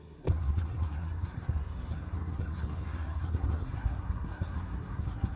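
Road and engine noise inside a moving car's cabin: a steady low rumble that starts abruptly about half a second in.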